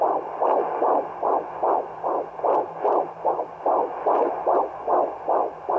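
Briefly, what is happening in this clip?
Unborn baby's heartbeat played through the speaker of a Hi-bebe handheld fetal Doppler.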